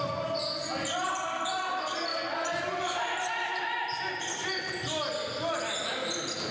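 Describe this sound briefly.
Live basketball game sound in a gym: a basketball bouncing on the hardwood floor and players' unintelligible voices echoing around the hall.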